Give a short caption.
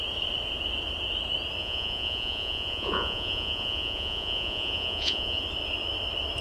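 A steady, high-pitched animal chorus, such as calling frogs or insects, runs throughout.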